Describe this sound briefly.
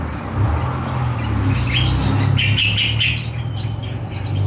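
A caged cang jambul songbird singing.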